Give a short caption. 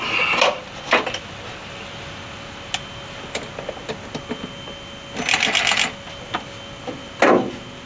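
Small cordless power screwdriver tightening heater hose clamps. Scattered clicks and knocks come first.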